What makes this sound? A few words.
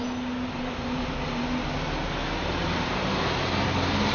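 train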